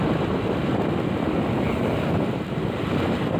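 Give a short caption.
Motorcycle running along a road, a steady rush of engine and road noise with traffic around it.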